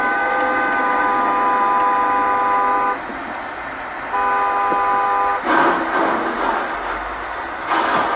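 Two-tone car horn honking: one long blast of about three seconds, then a shorter one, as a warning to a dump truck driving with its tipper bed raised. Then loud crashing and clattering as the raised bed strikes an overhead highway sign gantry and brings it down.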